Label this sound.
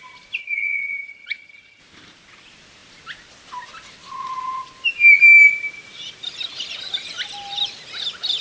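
applause, birdsong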